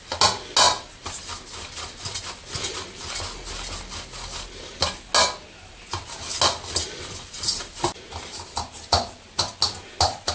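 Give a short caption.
Hands mixing and kneading wheat-flour dough in a bowl: irregular soft knocks, taps and scrapes of hands and dough against the bowl, with a few louder knocks.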